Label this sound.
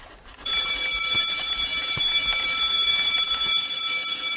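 school bell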